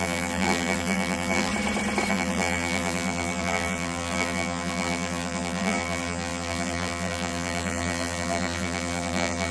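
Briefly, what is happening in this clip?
2016 Chevy Tahoe's 5.3-litre V8 idling steadily, heard from under the truck, with a light rattle underneath. The rattle turns out to be the inside of the driver-side catalytic converter crumbling apart.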